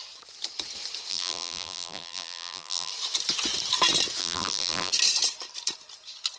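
A young dog chewing and crunching bones from a steel bowl: irregular crunches and clicks, thinning out near the end.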